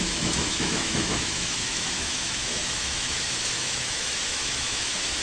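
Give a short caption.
Moving Sydney suburban electric train heard from inside the carriage: a steady rumble and hiss of the wheels running on the rails.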